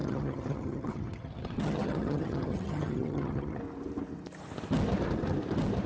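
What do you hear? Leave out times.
Thunderstorm.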